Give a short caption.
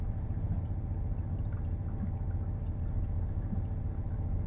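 KiHa 48 500-series diesel railcar heard from inside the car: a steady low rumble of its diesel engine and running gear, with a few faint clicks.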